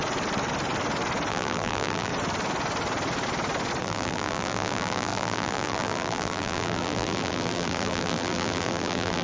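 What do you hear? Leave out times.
Steady rushing noise with a thin high-pitched whine above it, unchanging throughout.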